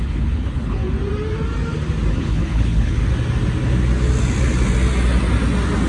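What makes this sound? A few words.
thunder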